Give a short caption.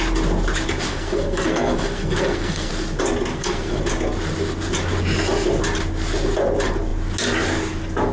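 Irregular clicks, knocks and scraping of hands and a screwdriver working on a gas water heater's brass water-valve assembly.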